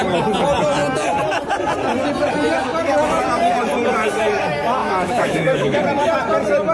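Several men talking over one another in lively, overlapping chatter.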